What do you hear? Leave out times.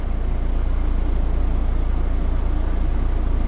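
Coleman HC20 heat pump outdoor unit running steadily in heating mode shortly after start-up: a steady low compressor hum under the rush of the condenser fan.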